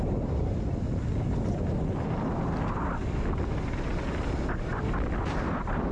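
Wind buffeting an action camera's microphone on a fast downhill mountain bike descent, a loud, steady low rumble mixed with tyre and trail noise, with a few scattered clicks and rattles from the bike.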